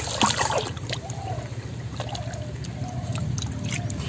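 Water splashing and sloshing in short, scattered strokes as people wade in shallow pond water and grope along the bottom with their hands. A steady low hum runs underneath.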